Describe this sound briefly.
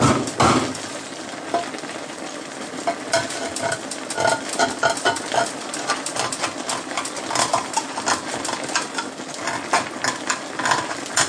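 Tilapia with tomatoes and onions simmering in a steaming frying pan, the broth bubbling with a constant scatter of small irregular pops and crackles.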